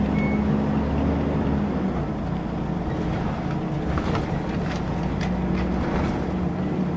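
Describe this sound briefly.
Inside a Scania L94UB city bus with a ZF automatic gearbox: the diesel engine pulls away.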